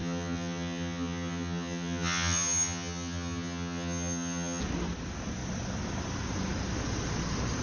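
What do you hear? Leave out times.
LiAZ-5292.22 low-floor city bus idling with a steady diesel rumble.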